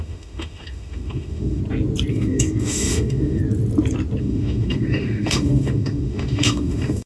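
Close-miked chewing and mouth sounds of a person eating a hand-fed mouthful of rice and curry, with small wet clicks. The sound cuts out for a moment about six and a half seconds in.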